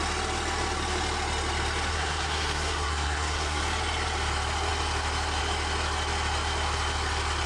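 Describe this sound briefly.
Diesel pickup engine idling steadily: a Dodge 2500's 24-valve Cummins inline-six.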